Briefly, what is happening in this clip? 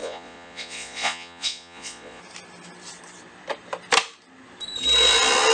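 Clicks and knocks of a Makita 14.4V cordless dust blower being handled and a battery pack snapping into it.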